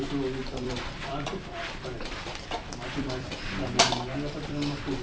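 Low talking in the background, with one sharp metallic click about three and a half seconds in.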